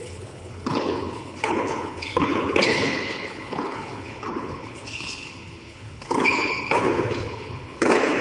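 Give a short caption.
Tennis ball being struck by hand and rebounding off the walls and floor of an enclosed frontón court.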